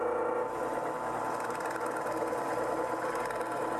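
WEN 4214T 5-amp variable-speed benchtop drill press running steadily while a 1 1/8-inch Forstner bit bores into pine, with the cutting noise rising about half a second in. The motor holds its pitch under the load of the big bit: it doesn't bog down.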